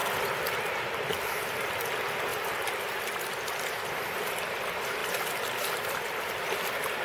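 Steady splashing and lapping of shallow sea water as a dog wades and paws in it.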